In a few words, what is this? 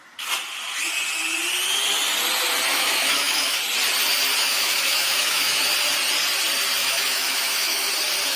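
drone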